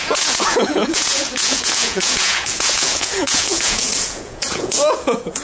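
A small consumer ground firework spraying sparks, making a dense hissing crackle that stops about four seconds in.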